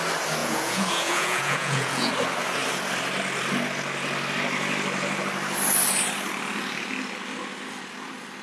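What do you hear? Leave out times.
Traffic passing close by on a bridge deck.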